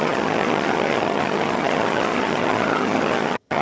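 Steady wash of noise from a crowded outdoor pool: splashing, falling water and many distant voices blending together. The sound drops out briefly about three and a half seconds in, at a cut in the recording.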